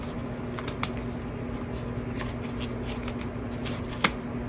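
Scissors snipping through fabric: scattered light snips, with one sharper snip near the end.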